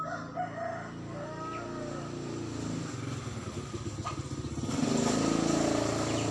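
A motor vehicle's engine running steadily, getting louder about four and a half seconds in.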